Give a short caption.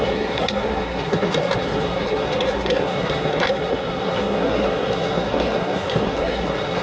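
Steady machine hum with a constant mid-pitched tone, and a few sharp clicks as a screwdriver works the screw terminals of a relay box's wiring block.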